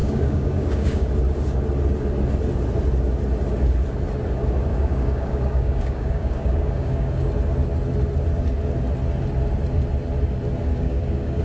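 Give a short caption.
Cabin noise of an ATR 72-600 turboprop airliner landing.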